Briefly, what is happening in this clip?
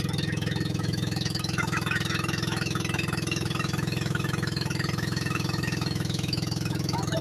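Engine of a motorized outrigger boat (bangka) running steadily under way, a constant low drone that does not change in speed.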